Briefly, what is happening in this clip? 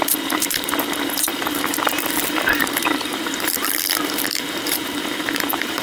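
A wooden pick scraping and picking at the corrosion on an aluminium-bronze Australian one-dollar coin: faint, irregular scratching with sharp little clicks, sometimes several close together.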